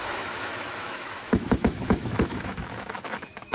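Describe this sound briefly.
Aerial firework shells bursting.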